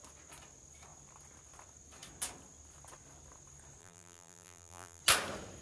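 A few knocks over a steady low hum and a high steady tone, with one loud sharp knock near the end that rings on briefly.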